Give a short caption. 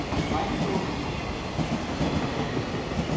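Container wagons of a freight train rolling steadily past, a continuous rumble with the clickety-clack of the wheels over the rail joints.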